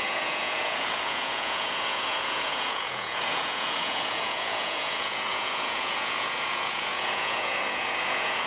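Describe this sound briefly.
Corded electric reciprocating hand saw running steadily with its blade cutting into a tree branch. It is fed with light pressure, so it cuts very slowly.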